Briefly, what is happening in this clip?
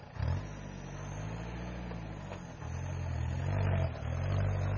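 Off-road 4x4's engine revving in surges under load as it crawls along a steep slope, its pitch rising and falling.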